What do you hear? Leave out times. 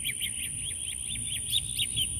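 Birds chirping and twittering without a break, over a steady high-pitched whine.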